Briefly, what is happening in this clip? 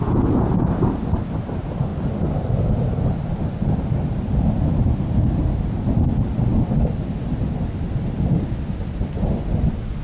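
Thunder rolling over a faint hiss of rain.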